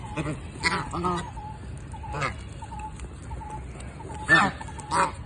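A group of domestic ducks calling: a series of short, harsh, honking quacks, the loudest about four and a half seconds in and again just after, with soft short peeps between them. They are hungry ducks begging for more food.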